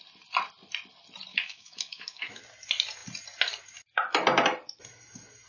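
Hot oil in a kadai sizzling and crackling with many small pops as fried potato chops are lifted out in a wire spider strainer, with light clinks of the metal strainer. A brief louder rush of noise comes about four seconds in, after which the sizzle is quieter.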